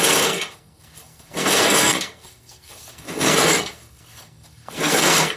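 John Deere riding mower's steel cutting deck dragged across a concrete floor in four tugs, each a harsh scrape of about half a second, roughly one and a half seconds apart.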